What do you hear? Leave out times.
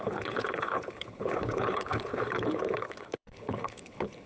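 Underwater sound of water and air bubbles.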